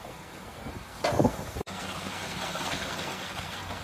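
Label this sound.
dump truck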